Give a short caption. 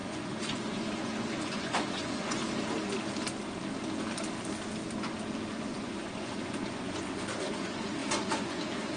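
Hot deep-fryer oil sizzling steadily as small loach fry in it, with a low steady hum underneath. A few sharp clicks come from long wooden cooking chopsticks stirring in the fryer.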